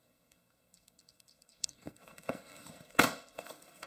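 A knife slicing through packing tape and cardboard on a box, with crinkling, scratching and tearing noises and one sharp loud rip about three seconds in.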